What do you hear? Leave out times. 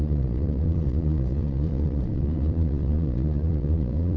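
Steady airliner cabin noise heard from a window seat: jet engines and rushing airflow, with a steady hum tone running through it, as the airliner descends on approach to land.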